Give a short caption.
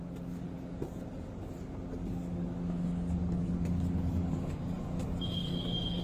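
Car on the move.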